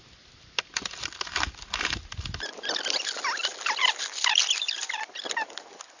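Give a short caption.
Clear plastic shrink wrap crinkling and tearing as it is cut and pulled off a coil of radiant-heating tubing, with many small clicks and rustles.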